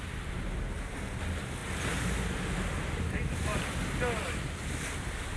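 Wind buffeting the microphone over the rush of churning wake water and the rumble of the sportfishing boat's engines under way.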